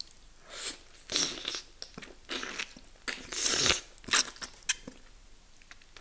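Crunching, chewing sounds: a run of uneven crunches that grow louder toward the middle, the loudest a little before four seconds in, then cut off suddenly about six seconds in.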